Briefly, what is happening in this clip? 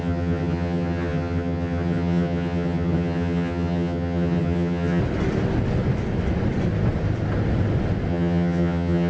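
Scania K280UB bus heard from inside the cabin: its 9.3-litre five-cylinder Scania DC9 diesel running steadily, with road rumble and its pitch drifting up and down as the bus drives.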